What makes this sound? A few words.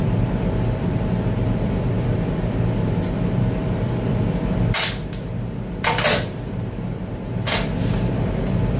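hand tools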